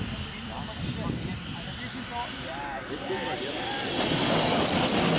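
Turbine of a radio-controlled model jet (a CARF Canadair Tutor), a steady rushing whine that grows louder over the last couple of seconds as the model comes in low to land on grass.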